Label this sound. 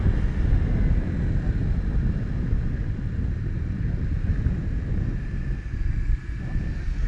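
wind noise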